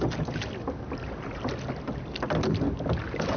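Rowing boat under oars: wooden oars knocking in their metal rowlocks and working the water, with two louder knocks in the second half, over a low rumble of wind on the microphone.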